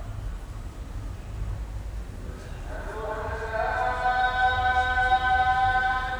Soundscapes > Urban
Tirana City Ambience Muezzin rrugaKavajes
A muezzin in a quiet street nearby the Dine Hoxha Mosque in Tirana, december 2025, daytime, followed by a 1mn ambience. Recorded with 2 x EM272 Micbooster Omni microphones & Tascam FR-AV2
call-to-prayer, islam, tirana, muezzin, bektashi, field-recording, albania, muslim, prayer, mosque